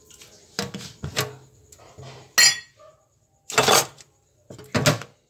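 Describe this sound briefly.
Metal spatula and lid knocking against a steel wok: a few sharp, separate clanks.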